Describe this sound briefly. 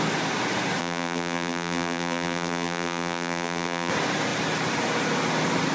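Touchless car wash gantry spraying a car with high-pressure water jets: a loud, steady hiss of water, with a faint steady low hum under it.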